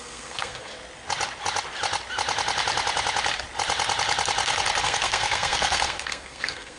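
Airsoft gun firing rapid full-auto bursts: a long rattle of quick shots with a brief pause about three and a half seconds in. A single sharp shot comes about half a second in and another near the end.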